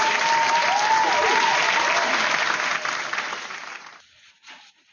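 Crowd applause with a few rising-and-falling tones over it, fading out about four seconds in.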